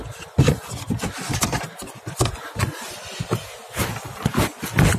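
Irregular rubbing and light knocks of handling: hands and the phone moving against the hard plastic panels in the car's footwell, the loudest knock near the end.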